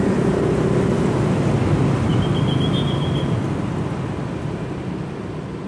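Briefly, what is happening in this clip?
Street traffic ambience.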